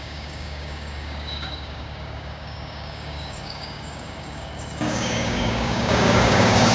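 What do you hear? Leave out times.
Class 156 diesel multiple unit's underfloor diesel engine running with a steady low hum as the train creeps into the platform.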